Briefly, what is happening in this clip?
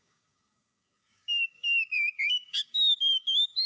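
Oriental magpie-robin singing: three loud phrases of clear whistled notes that slide up and down, with softer quick repeated chattering notes in the gaps between them.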